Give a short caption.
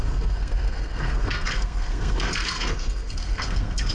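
Danish seine rope being hauled aboard over the rail and through the deck rope guides.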